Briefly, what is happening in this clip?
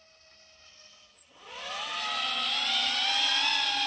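Electric motors and propellers of a DIY VTOL RC plane whining.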